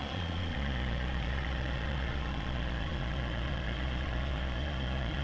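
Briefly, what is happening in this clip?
Diesel engine of a 1992 Ford LTL9000 tri-axle dump truck running and changing speed.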